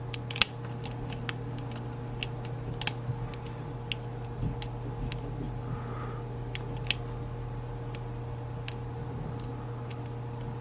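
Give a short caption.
Hook pick working the pins of an Evva DPI cylinder lock under tension.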